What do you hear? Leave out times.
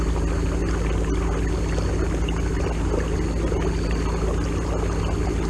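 Watersnake T24 electric trolling motor running at a steady hum, with water washing along the kayak's hull as it moves forward.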